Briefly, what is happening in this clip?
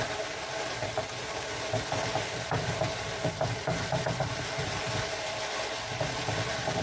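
Hand-cranked Ashford drum carder, its wire-clothed drums whirring as they turn with merino fibre on them, over a steady hum.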